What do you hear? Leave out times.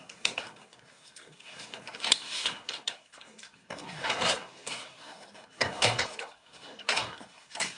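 Oak beams being handled with a hydraulic engine crane and chain sling: clanks, knocks and scrapes of chain and timber.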